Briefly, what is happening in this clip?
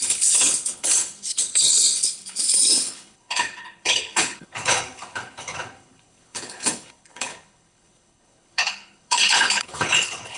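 Dishes being loaded into a dishwasher's wire racks.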